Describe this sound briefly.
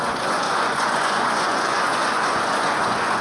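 Audience applauding.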